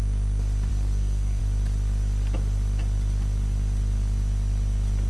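Steady low electrical hum with faint hiss from the recording setup, with a couple of faint clicks about two and a half and three seconds in.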